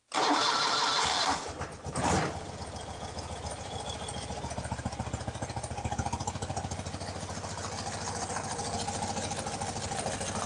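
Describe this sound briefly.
BMW R90/6 air-cooled flat-twin boxer engine started.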